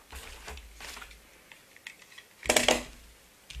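Light clicks and knocks of a cardboard box and small hand tools being handled on a tabletop, with a louder knock about three seconds in.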